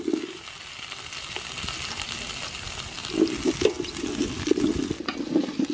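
Chopped papaya, carrot and potato tipped from a bamboo basket into a stainless steel pot of soybean oil and garlic, sizzling in the oil; from about three seconds in, a wooden spoon stirs the pieces, knocking and scraping against the pot.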